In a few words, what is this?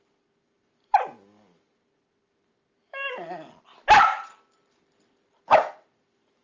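dog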